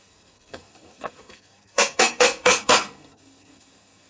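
A hammer tapping on metal: a few faint clicks, then five quick, loud, sharp strikes about two seconds in, each ringing briefly.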